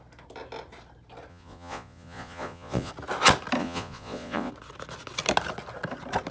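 Cardboard trading-card blaster box being handled and its flap pried open: faint light rustling at first, then a run of sharp scrapes, snaps and crinkles from about halfway, the loudest one just past the middle.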